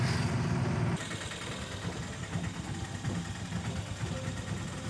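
Vehicle engine running steadily, heard from inside the cab, its sound dropping noticeably quieter about a second in.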